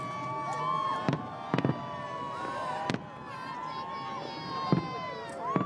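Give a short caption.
Aerial fireworks bursting over the bay: a dozen or so sharp bangs at irregular intervals, heard through a phone microphone, with the voices of onlookers calling out between and over them.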